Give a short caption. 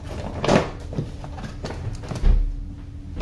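Cardboard box of dates being handled and opened on a kitchen worktop: a few short scraping rustles.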